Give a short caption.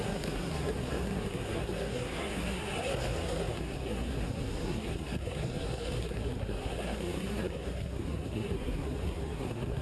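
Racing go-kart heard from on board, running hard around an indoor track, its motor note rising on the straights and dropping into the corners, lap after lap.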